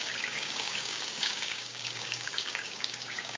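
Batter-coated chicken legs deep-frying in hot oil, a steady hiss with a dense crackle of popping bubbles. The oil is still bubbling hard; this must settle before the chicken is done.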